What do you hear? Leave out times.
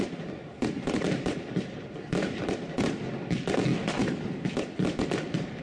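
Aerial fireworks bursting in rapid succession.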